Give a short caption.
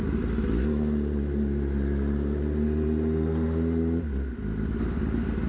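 Kawasaki ZX-10RR's inline-four engine through a short titanium SC Project exhaust, ridden in low gear.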